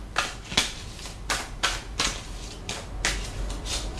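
A tarot card deck being shuffled and handled by hand: a series of short, crisp card swishes and flicks, roughly two a second and irregularly spaced.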